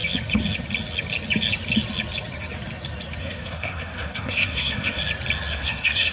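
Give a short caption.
Birds chirping in quick repeated bursts of high chirps throughout, over a low steady background rumble.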